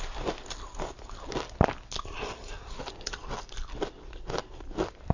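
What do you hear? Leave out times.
Close-miked crunching and chewing of powdery ice dusted with matcha powder, a rapid run of sharp crisp crunches, with a metal spoon digging into the ice in the bowl.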